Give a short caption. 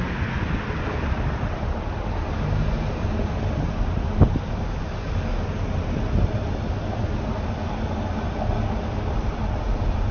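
Car driving on city streets: steady low road and engine rumble with surrounding traffic.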